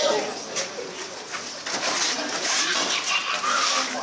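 Children sparring in kickboxing gloves in a small hall: a short loud vocal call at the start, then scattered thuds and slaps of punches, kicks and feet on the mat, with faint voices.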